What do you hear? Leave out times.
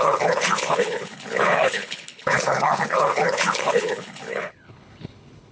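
Birds chirping and calling over a steady high tone.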